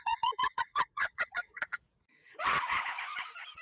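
A woman laughing loudly. First comes a rapid run of high-pitched 'ha-ha' bursts, about six a second for two seconds. After a brief pause comes a longer, breathier burst of laughter.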